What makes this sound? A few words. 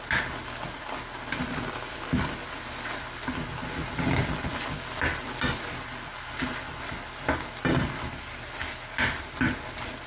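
frying pan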